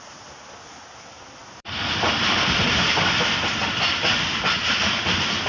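Passenger train running, heard from the carriage doorway: wheels clattering over the rails under a steady rushing noise. It comes in suddenly about two seconds in, after a quieter steady hiss.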